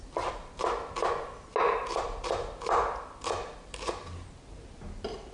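Kitchen knife chopping a spring onion on a cutting board: about ten sharp knife strikes at roughly two a second, stopping about four and a half seconds in.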